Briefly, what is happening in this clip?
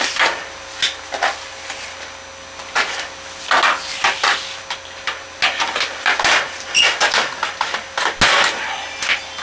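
Irregular knocks, clicks and scraping from a chimney inspection camera and its cable rubbing and bumping against the corrugated walls of a flue liner as it is lowered.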